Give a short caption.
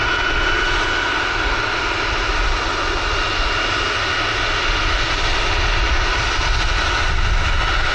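Boeing KC-135R Stratotankers taxiing past on their four CFM F108 turbofans at low power: a steady high engine whine over a low rumble.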